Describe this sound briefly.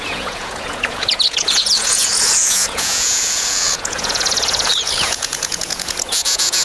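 Male southern masked weavers chattering: long runs of fast, buzzy ticking calls.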